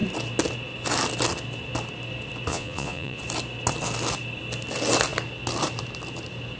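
A hand rustling and flexing soft round whole-wheat flatbreads, rubbing them against the others stacked in a woven basket: a string of irregular scraping, crinkling rubs.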